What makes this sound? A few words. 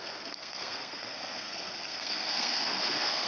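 water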